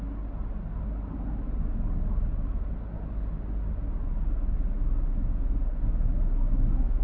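Steady low background rumble and hiss, with a constant low hum underneath and no distinct events.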